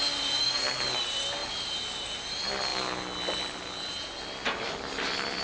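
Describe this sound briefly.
Rave ENV electric radio-controlled helicopter flying aerobatics on 710 mm flybarless main blades: a steady high motor and drivetrain whine over rotor blade noise, its pitch wavering up and down as the helicopter manoeuvres.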